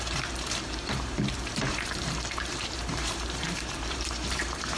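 Thick butter chicken sauce simmering in a nonstick frying pan, with a plastic spoon stirring through it and a few soft clicks and pops, mostly one to two seconds in.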